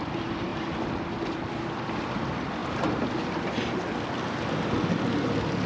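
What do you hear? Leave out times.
Steady wind on the microphone and water lapping against an aluminum boat's hull.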